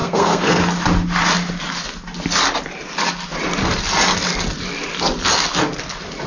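A person breathing hard after climbing mine ladders, a hissing breath about every second and a half, with scattered rustling and small knocks of clothing and gear.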